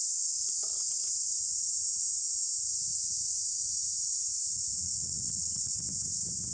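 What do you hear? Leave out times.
Steady, high-pitched chorus of insects buzzing without a break.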